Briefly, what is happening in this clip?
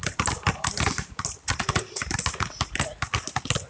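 Several basketballs being dribbled at once on an asphalt court.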